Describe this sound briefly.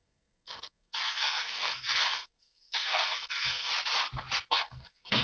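A run of rubbing and scraping noises in short spells that start and stop abruptly.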